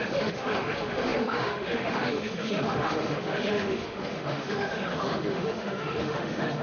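Indistinct chatter of many people talking at once, a steady babble of conversation with no single voice standing out.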